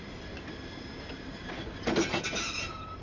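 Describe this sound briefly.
Empty coal wagons being shunted slowly over colliery sidings: wheel flanges squeal on and off in high steady tones over a low rumble, with repeated clanks and knocks from the wheels and couplings.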